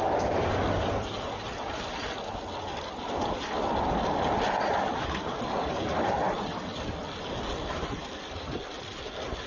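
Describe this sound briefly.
City road traffic heard from a moving bicycle: a steady rumble that swells several times as vehicles pass.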